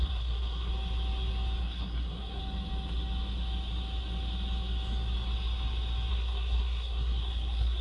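Steady machine hum of a powered-up Mazak CNC lathe: a low drone with a constant thin tone and a high hiss over it, no cutting.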